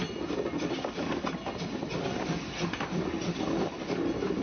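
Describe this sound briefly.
Borsig steam tank locomotive pulling its coaches away, running with a dense clatter of exhaust and wheels on the rails.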